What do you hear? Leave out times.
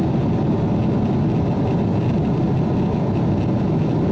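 Steady cabin drone of an airliner in cruise, heard from inside by a window seat: engine and airflow noise, loud and unchanging, deep and rumbling with little high end.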